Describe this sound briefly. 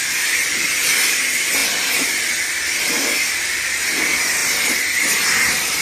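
High-pressure rinse wand of a coin-operated self-serve car wash spraying water onto a car: a steady hiss.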